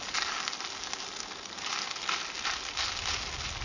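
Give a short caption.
Chopped stinging nettles sizzling in a pan over an open wood fire, a steady frying hiss.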